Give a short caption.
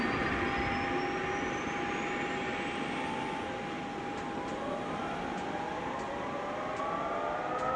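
Fighter jet engines starting up: a turbine whine rises steadily in pitch over a low rumble.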